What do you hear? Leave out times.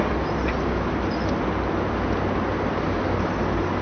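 Steady rush of a shallow stream flowing over rocks, with a low rumble underneath and a few faint, short high chirps.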